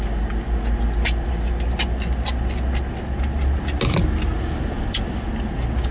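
Steady low hum of an idling truck engine heard inside the cab, with light clicks of chopsticks against a plastic lunch container and one louder knock about three and a half seconds in.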